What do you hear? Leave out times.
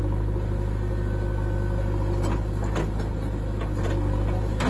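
JCB 3DX backhoe loader's diesel engine running steadily while the backhoe arm digs.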